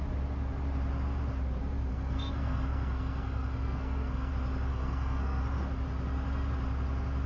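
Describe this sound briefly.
Tata 1613 container truck's diesel engine running steadily as the truck drives along the highway, with road and traffic noise.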